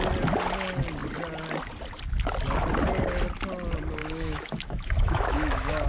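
Kayak paddle strokes dipping and splashing in shallow water, with low wind rumble on the microphone and a few wavering pitched tones in the background.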